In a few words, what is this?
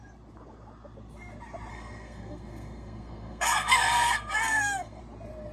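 rooster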